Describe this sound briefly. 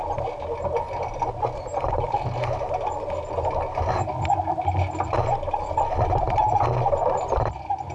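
Electric-powered Allis-Chalmers Model G tractor running steadily with a basket weeder working the soil, with frequent clicks and rattles throughout.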